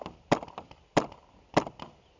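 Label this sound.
paintball marker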